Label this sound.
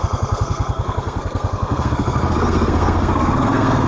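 motorcycle engine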